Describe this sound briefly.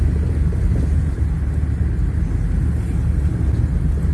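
Steady low rumble of a car on the move, heard from inside the cabin: engine and tyre noise, even throughout.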